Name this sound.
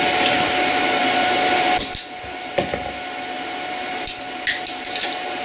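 multimeter case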